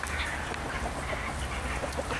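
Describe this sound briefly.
Farmyard fowl clucking and calling in short, scattered bursts over a steady low rumble, with a few sharp clicks in between.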